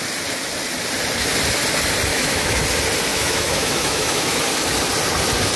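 Water of a waterfall and its creek rushing over rocks, a steady, even hiss.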